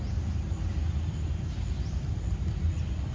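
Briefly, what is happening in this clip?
Steady low rumble of outdoor background noise, with a few faint short high chirps over it.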